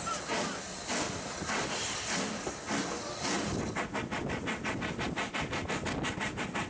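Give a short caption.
Steam locomotive pulling a train away, heard from an open carriage window.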